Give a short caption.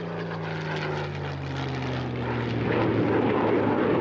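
Military display aircraft flying past low.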